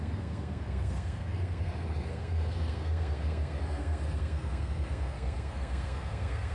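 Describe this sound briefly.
Alicante tram running along the line.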